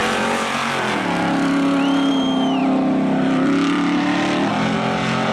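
Two race cars' engines running hard side by side. Their pitch climbs about half a second in and then holds steady, with a short high squeal about one and a half seconds in.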